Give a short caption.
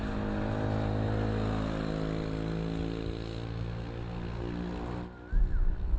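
Sport motorcycle engine on a circuit, its pitch climbing and falling again and again as it revs out, shifts and slows for corners.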